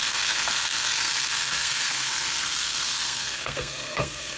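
Bok choy sizzling in a frying pan with a splash of water as it is stirred with a wooden spoon. The sizzle eases about three and a half seconds in, followed by two sharp knocks, the second louder.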